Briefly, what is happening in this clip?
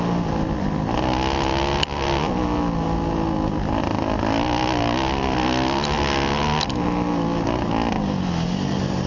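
Yamaha YZ400F four-stroke single-cylinder engine at racing speed, heard close from a camera on the bike. It revs up and drops back over and over as the rider shifts and shuts off for the corners.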